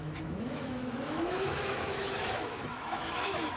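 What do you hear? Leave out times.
Sports cars drifting: engines revving up and down hard while the tyres squeal and skid. It comes as separate short clips.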